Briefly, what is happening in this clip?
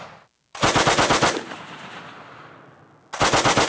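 French Hotchkiss strip-fed machine gun in 8mm Lebel firing.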